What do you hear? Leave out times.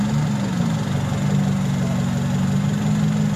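Modified off-road 4x4 engine idling steadily, its pitch wavering slightly now and then.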